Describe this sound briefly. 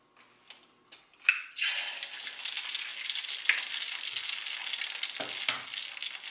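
Eggs frying in a hot four-cup egg pan. After a knock and a few clicks.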